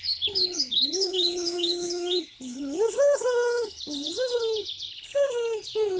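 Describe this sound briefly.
A voice humming a wandering tune in several long held notes that slide up and down, over a steady background of recorded birdsong chirping.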